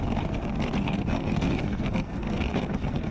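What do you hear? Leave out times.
Wind buffeting the microphone: a steady, rumbling noise with many small clicks and knocks through it.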